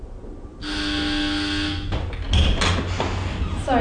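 A door opening: a steady buzzing tone for about a second, then two sharp clunks about a third of a second apart.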